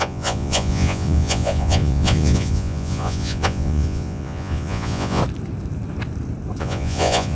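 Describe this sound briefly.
Wrench working a 10 mm bolt loose on a mower's fuel pump mount: scattered, irregular sharp metal clicks and taps.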